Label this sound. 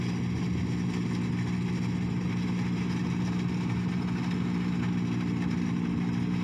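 combine harvester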